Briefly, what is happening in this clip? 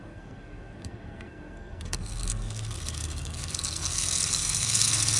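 LEGO Technic motor driving a gear train that spins up a stacked-disc spinner: a whirring with gear rattle.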